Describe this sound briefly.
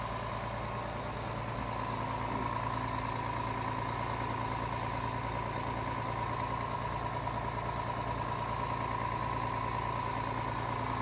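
Scania R tractor unit's diesel engine idling steadily.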